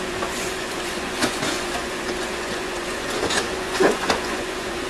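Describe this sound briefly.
A cardboard Loot Crate box being opened and handled: scattered faint scrapes, taps and rustles, over a steady hum.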